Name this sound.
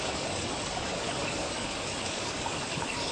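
insects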